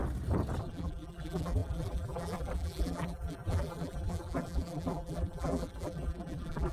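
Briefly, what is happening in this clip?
A6M3 Model 22 Zero fighter's radial engine idling on the ground, running with quick, uneven exhaust pops over a low rumble.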